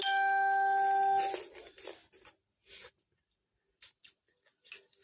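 A person slurping noodles in through the lips: one long, loud slurp with a steady whistling tone, lasting about a second and a half. It is followed by smaller chewing and clicking sounds.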